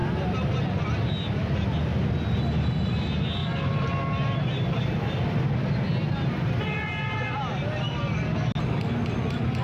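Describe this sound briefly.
Busy street traffic of motorcycles and auto-rickshaws running steadily.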